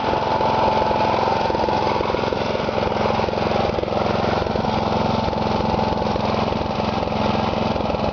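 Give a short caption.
A 16 hp Briggs & Stratton single-cylinder Synchro-Balanced engine running steadily and evenly, a sign of a good-running engine.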